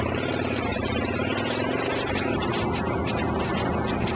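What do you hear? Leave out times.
Motorcycle engine running.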